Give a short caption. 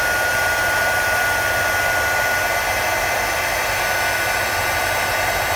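Handheld electric heat gun running steadily, its fan blowing a rush of hot air with a steady high whine on top, shrinking heat-shrink tubing over soldered motor leads.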